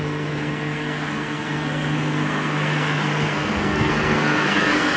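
School bus engine running with a steady low hum, the sound swelling louder toward the end as the bus moves along the street.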